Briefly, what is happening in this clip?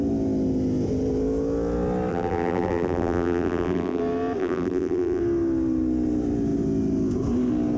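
Aprilia Tuono 1100 Factory's V4 engine under hard riding, the revs climbing and falling over and over as the throttle is opened and rolled off through a run of bends, with several sudden drops in pitch.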